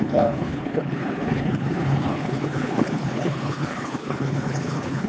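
Steady low hum of a vehicle engine running close by, mixed with wind rumble on the microphone.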